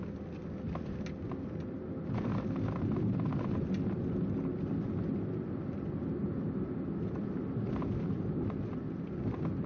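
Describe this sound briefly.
Vehicle driving on a city street: steady engine and road rumble, with scattered short knocks.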